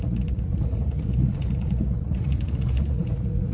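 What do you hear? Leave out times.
A car driving on a dirt road, heard from inside the cabin: a steady low road-and-engine rumble, with light irregular creaks and rattles from the interior.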